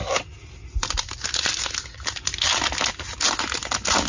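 Foil wrapper of a 2022 Donruss baseball card pack crinkling and tearing as it is handled and ripped open by hand, starting about half a second in and growing louder toward the end.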